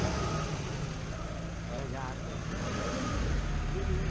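Open-top safari jeep's engine running with a steady low hum, under an even rush of wind and tyre noise, with faint voices in the background.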